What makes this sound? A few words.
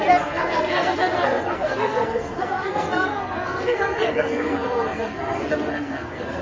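crowd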